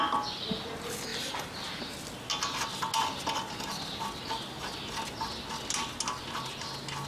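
Light metallic clicks and knocks of a gloved hand handling the steel timing-belt sprockets and cover of a VAZ 2110 16-valve engine, with a quick cluster of clicks about two and a half seconds in and another click about five and a half seconds in.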